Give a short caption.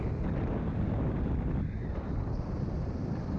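Wind rushing and buffeting over a GoPro Hero 6 Black's microphone during a fast ski descent, with the steady hiss and scrape of skis running on snow.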